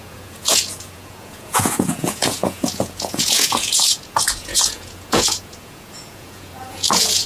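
Scratchy rustling and tapping of a cat teaser's ribbon being flicked and dragged across foam floor mats as a cat plays with it. It comes in short bursts, thickest in the middle.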